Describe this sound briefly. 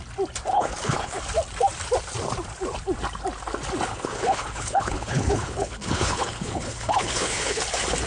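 Hands splashing and churning shallow stream water, with a quick irregular run of short gurgling plops and splashes.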